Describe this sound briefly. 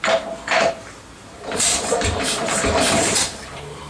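Sharp metallic clanks and knocks from a 1937 Lister D stationary engine being worked on by hand, several single knocks with a short ringing note.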